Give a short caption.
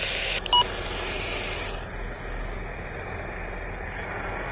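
Radio receiver hissing with static.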